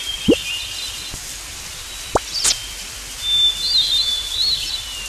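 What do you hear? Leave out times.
Outdoor ambience of birds chirping and twittering over a steady hiss.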